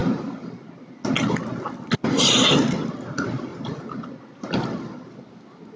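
Plastic spoon clicking and scraping in a small food cup while eating: a few sharp clicks, then a louder rustling burst about two seconds in, and a softer one near the end.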